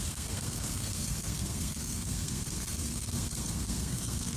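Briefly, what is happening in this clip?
Wood campfire burning, crackling steadily with scattered sharp pops over a low rumble.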